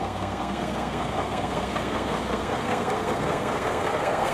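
Motor vehicle engines running steadily, growing slightly louder as a three-wheeled motorcycle taxi drives into view near the end.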